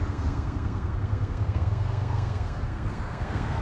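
Motor scooter engine running close by, a steady low rumble, with road traffic in the background.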